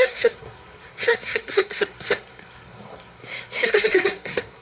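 A woman's short murmured vocal sounds and mouth noises while eating watermelon. A few quick ones come in the first couple of seconds, then a quieter stretch, then a busier cluster about four seconds in.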